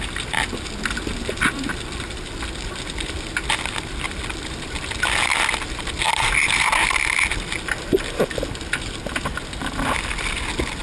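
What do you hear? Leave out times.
Underwater recording.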